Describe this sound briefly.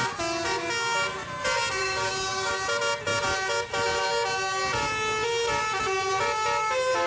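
Tour bus's basuri telolet horn playing a loud, unbroken tune of stepped notes.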